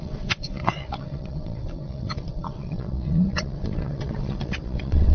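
A person chewing food, with scattered small clicks and crunches over a steady low rumble that grows louder near the end.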